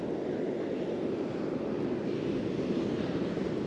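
Steady rushing wash of surf breaking along the shoreline, mixed with wind on the microphone.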